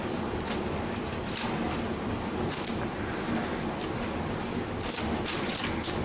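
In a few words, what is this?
plastic bag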